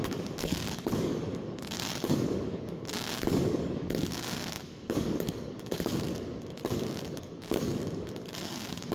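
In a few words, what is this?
fireworks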